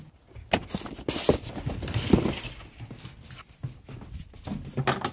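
Scattered knocks and clicks with short bursts of rustling noise, irregular and without a steady rhythm.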